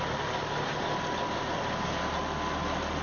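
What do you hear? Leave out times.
Parading lorries driving slowly past with their diesel engines running and tyres hissing on wet tarmac. Several short truck-horn blasts are sounded through it.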